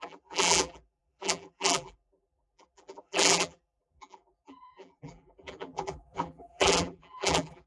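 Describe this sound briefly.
Cordless driver with a socket adapter running in many short bursts, snugging up carriage bolts on a metal door bracket.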